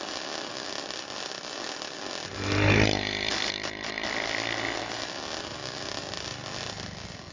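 Quadcopter drone's propellers buzzing steadily, with a brief loud surge in pitch and level about two and a half seconds in. The buzz cuts off sharply just before the end.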